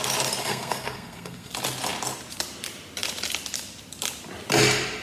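Scissors snipping open a small plastic bag of Lego pieces, with light crinkling of the plastic and small clicks, and one sharp click about four and a half seconds in.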